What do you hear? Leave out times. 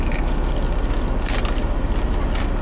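Clear plastic deli container crackling and clicking in the hands as slices of meat are peeled out of it, with scattered light clicks.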